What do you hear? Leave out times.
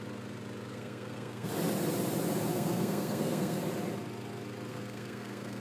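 A small petrol engine runs steadily, the kind that drives a balloon inflator fan.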